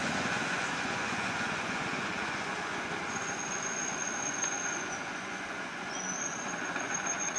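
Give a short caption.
BK 117 helicopter's twin turbine engines and main rotor winding down on the ground, the whine and rotor noise fading steadily.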